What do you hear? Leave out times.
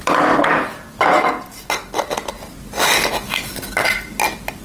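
Thin 3D-printed plastic parts rubbing, scraping and clicking against each other as they are handled and fitted together.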